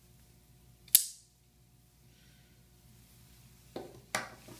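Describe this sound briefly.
Titanium-handled Burch Flipper Nova folding knife clicking as its blade is flipped.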